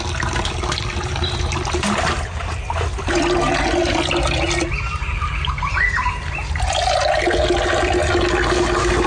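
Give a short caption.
Water pouring and trickling in stretches, with two short breaks.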